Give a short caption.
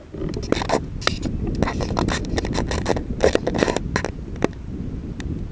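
Dry grass and brush scraping and rustling against a rifle-mounted night-vision scope as it moves through vegetation, with irregular sharp clicks and snaps.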